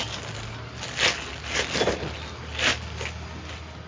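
Clear plastic bag of cashews crinkling as it is untied and opened by hand, in four loud rustles about a second apart, over a steady low hum.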